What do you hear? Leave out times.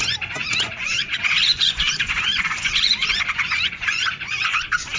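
A flock of yellow-vented bulbuls chattering at once: a dense, unbroken tangle of short, overlapping chirping calls. This is the noisy flock sound used as a lure call to draw in wild bulbuls.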